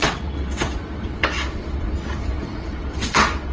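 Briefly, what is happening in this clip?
Kitchen knife chopping red onions on a cutting board.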